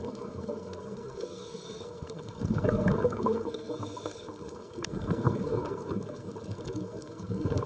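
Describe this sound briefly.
Scuba regulator breathing heard underwater.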